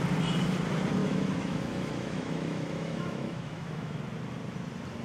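Motorcycle engine running steadily with street traffic noise, gradually fading away over the few seconds.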